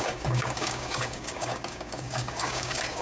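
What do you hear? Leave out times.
Hands handling and opening a cardboard Panini Ascension basketball card box: scattered light taps, scrapes and rustles of cardboard.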